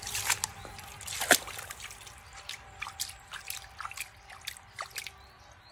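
Shallow creek water trickling over stones, with small splashes and clicks of water being stirred, and one sharper splash or click about one and a half seconds in.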